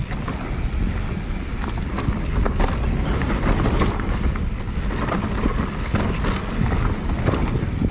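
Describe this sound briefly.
Mountain bike riding down a rough dirt trail.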